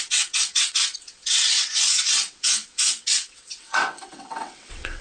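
Aerosol can of brake cleaner spraying in a rapid series of short hissing bursts, with one longer burst in the middle, degreasing the mill's base. A single sharp knock comes about three and a half seconds in.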